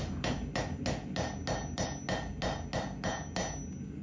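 Hand hammer tapping lightly on a red-hot stack of forge-welded US quarters held in tongs on an anvil, about four strikes a second with a faint ring after each. These are the first light blows that set the forge weld in the copper-nickel mokume gane billet. The tapping stops near the end.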